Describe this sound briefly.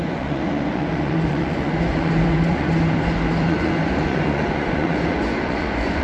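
Passenger train hauled by an EP09 electric locomotive running through the station.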